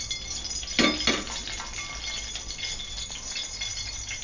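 A metal spoon clinks against kitchenware a few times, the loudest strikes about a second in, over a steady hiss from a metal pan of oil warming on a gas burner.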